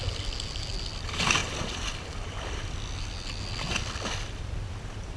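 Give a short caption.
Open-sea boat ambience.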